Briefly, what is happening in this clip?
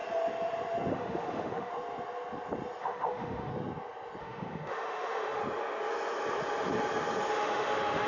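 Electric passenger train pulling alongside a station platform.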